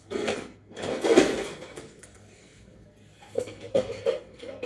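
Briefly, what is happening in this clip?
Irregular short clatters and knocks of hard objects, a dozen or so, some with a brief ringing note.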